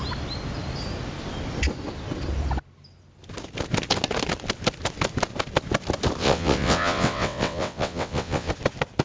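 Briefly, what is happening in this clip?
Wild turkeys at close range, gobbling and calling over a steady background.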